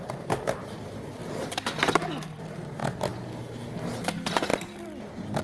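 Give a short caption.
Skateboard tries on a flat rail: hard 53 mm urethane wheels rolling on concrete and asphalt, with a series of sharp clacks and slaps as the board pops, hits the rail and lands or is bailed.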